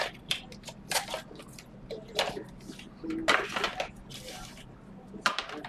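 Hands opening a trading-card pack and handling a clear plastic card case: irregular short rustles, scrapes and clicks of cardboard and plastic, roughly one every second.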